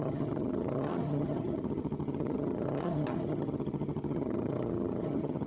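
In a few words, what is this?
motorcycle exhaust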